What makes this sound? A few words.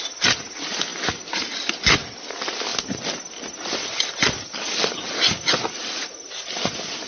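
knocking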